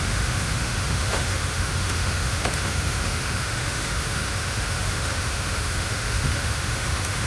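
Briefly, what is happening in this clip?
Steady rain falling.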